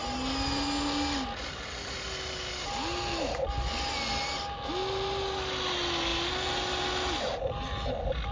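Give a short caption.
Huina remote-control toy excavator's electric motors and gears whining.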